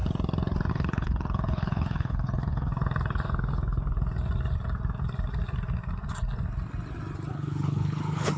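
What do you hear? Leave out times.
Motorcycle engine running steadily while riding, a dense low rumble mixed with wind noise on the microphone.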